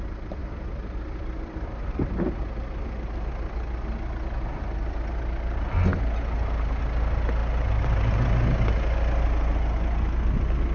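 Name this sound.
SUV engine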